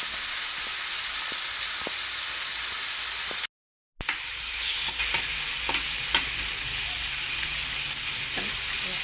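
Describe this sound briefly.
Chicken gizzards (baticolon) sizzling in hot oil in a pan, stirred with a spatula, with a steady hiss and light scrapes and ticks.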